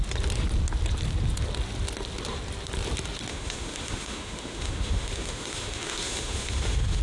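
Chopped onions frying in butter in a kazan over a wood fire: steady sizzling with many scattered sharp crackles, over a low rumble that swells near the end.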